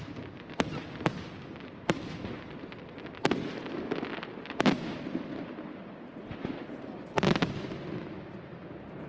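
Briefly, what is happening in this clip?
Aerial firework shells bursting.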